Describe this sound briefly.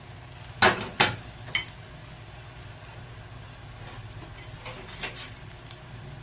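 Butter and egg sizzling softly in a nonstick frying pan, with chopsticks clicking and clinking against the pan.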